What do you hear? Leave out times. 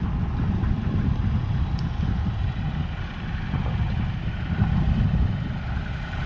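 Compact tractor's engine running as the tractor lifts and carries a heavy crate on its loader forks: a steady low rumble.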